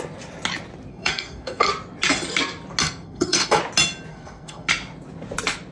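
Metal spoon and fork clinking and scraping against a ceramic dinner plate while eating: about a dozen sharp, irregular clinks, some ringing briefly.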